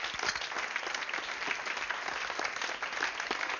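Studio audience applauding: many hands clapping at a steady level.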